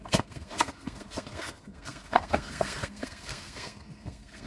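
Cardboard retail box and its plastic insert tray being handled and pulled apart during an unboxing: a string of light knocks, scrapes and rustles at uneven intervals.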